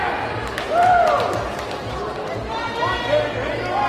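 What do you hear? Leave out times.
Several people talking and calling out at once in a large hall, with a few short knocks among the voices.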